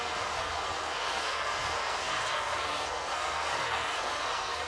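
Steady, loud hiss of steam from the ex-Réseau Breton 230T E327 4-6-0T steam tank locomotive standing at rest.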